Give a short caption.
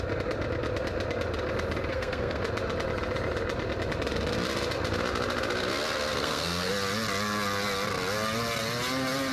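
Off-road motorcycle engine running, heard from the rider's own helmet camera, revving up and down repeatedly as the bike is ridden through a shallow ford with water splashing off the front wheel.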